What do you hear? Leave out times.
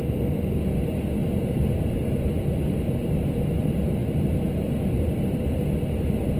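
Cockpit noise of an Airbus A319 taxiing: a steady low rumble from the engines and airframe, with a faint whine above it.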